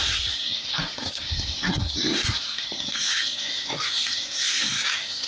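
A horse snorting and snuffling close to the microphone, in short irregular breaths, with scattered clicks and rustles underfoot.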